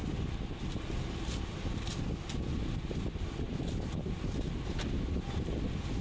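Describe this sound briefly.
Steady low rumble of moving air from a running fan, with a few faint sharp clicks scattered through it as metal pump covers and seals are handled.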